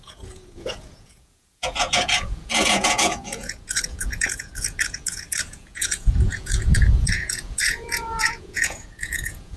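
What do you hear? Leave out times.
Irregular scraping and clicking, as of things being handled, coming in several short runs.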